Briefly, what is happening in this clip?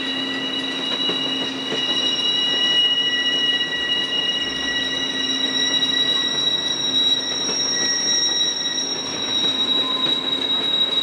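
Passenger train led by Burlington Northern EMD F-unit diesel locomotives rolling past.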